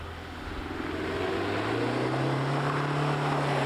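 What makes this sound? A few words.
pickup truck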